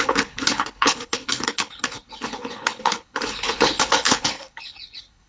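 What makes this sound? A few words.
plastic bottle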